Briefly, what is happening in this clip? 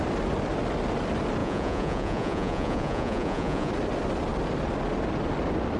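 Atlas V rocket at liftoff and climb-out: loud, steady rocket exhaust noise that starts suddenly, growing duller as the rocket climbs away.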